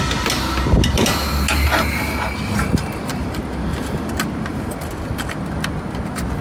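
A few sharp clicks and knocks from hand work on a fitting at the bottom of a car radiator, bunched between about a half and two and a half seconds in, then only a faint steady background.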